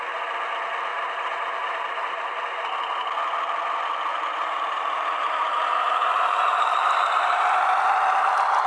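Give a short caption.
Simulated diesel engine sound from a Massoth sound decoder, played through the speaker of a G-gauge USA Trains diesel switcher as it runs.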